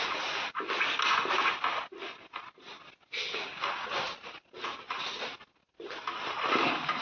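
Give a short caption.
Irregular rustling and shuffling noise of a person walking with a handheld phone, coming in uneven spells with short quiet gaps.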